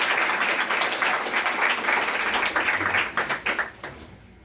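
Audience applauding. The clapping thins out and dies away about four seconds in, leaving a few last scattered claps.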